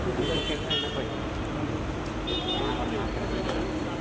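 Busy street traffic with several short car horn toots over the voices of a crowd.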